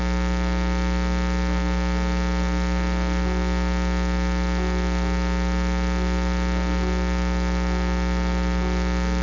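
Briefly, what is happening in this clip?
Steady electrical buzz: mains hum with many overtones that holds the same pitch and level throughout.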